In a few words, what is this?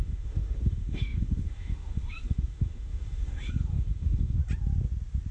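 cat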